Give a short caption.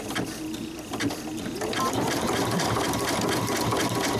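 Domestic sewing machine stitching a short, narrow zigzag across the ends of a zipper on cork fabric.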